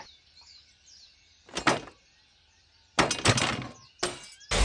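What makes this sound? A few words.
knocking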